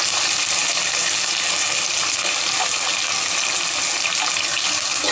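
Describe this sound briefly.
Onions, green and dried red chillies and garlic sizzling steadily in hot oil in a pressure cooker.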